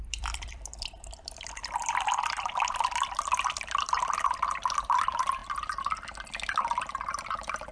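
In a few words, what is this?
liquid pouring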